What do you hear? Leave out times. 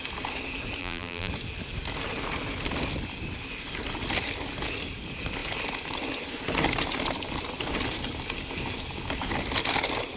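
Mountain bike rolling over a rough, stony trail: continuous tyre noise with frequent knocks and rattles from the bike.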